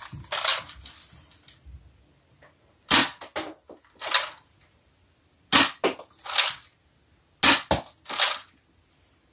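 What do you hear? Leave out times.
Nerf Hammershot dart pistol firing.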